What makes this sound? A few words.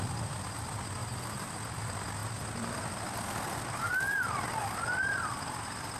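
bird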